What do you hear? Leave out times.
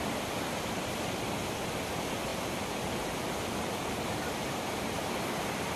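Steady rushing of fast, muddy whitewater as a river in spate pours over rocks.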